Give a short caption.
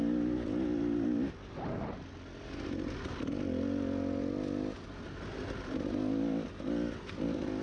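KTM EXC 250 enduro dirt bike engine under way, its revs climbing and falling again and again as the throttle is worked, with a few short drops where the throttle is shut.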